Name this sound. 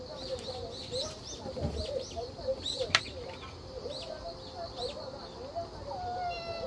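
kitten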